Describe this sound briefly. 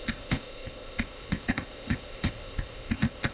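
Typing on a computer keyboard, sped up to double speed.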